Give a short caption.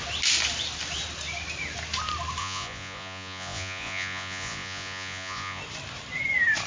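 A forest bird calling with short whistled notes.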